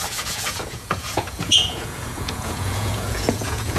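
Aerosol brake cleaner sprayed onto the engine to clean off oil residue around the oil filter housing: faint hissing, with one short spray burst about two seconds in and a few light clicks from handling the can.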